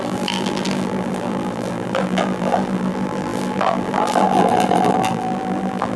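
Wooden spoon stirring stiff maize-meal porridge (kawunga) in an aluminium pot, with irregular scrapes and knocks of the spoon against the pot, busiest in the second half. A steady low hum runs underneath.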